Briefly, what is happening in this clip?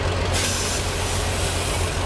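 1969 Lima 700T truck crane's engine running steadily while the upper house swings.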